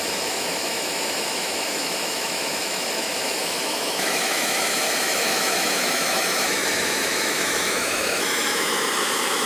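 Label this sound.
blowtorch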